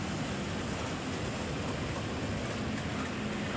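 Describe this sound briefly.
Freight train of loaded ballast hopper wagons rolling past at street level with motorcycle and car traffic alongside.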